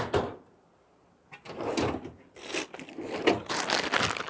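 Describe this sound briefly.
Close handling noise: two sharp knocks.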